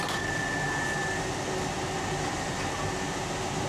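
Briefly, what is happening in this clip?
Tram running along the track, heard from inside the car: a steady rumble and hum.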